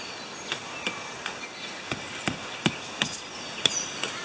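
Irregular sharp clicks and knocks, about a dozen, from a small one-man tent being pitched, over a faint background of insects.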